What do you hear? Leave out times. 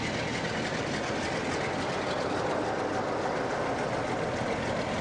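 Two Class 47 diesel locomotives, with their Sulzer twelve-cylinder engines, pulling away under power with a rake of coaches, with wheels rumbling over the rails.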